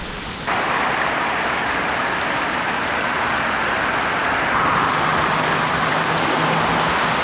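Steady rush of shallow water running over a drained lake bed. About five seconds in it grows a little louder and a low steady hum joins it.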